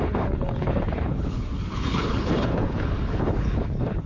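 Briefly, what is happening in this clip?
Riding sound of a Bajaj Pulsar RS200 motorcycle heard from a helmet camera: steady rush of wind over the microphone with the engine running underneath.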